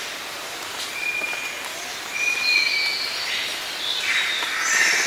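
Highland rainforest morning ambience: birds calling, among them spotted catbirds and Lewin's honeyeaters, over a steady background hiss. Several short whistled notes come in the first half, then a louder, rougher call near the end.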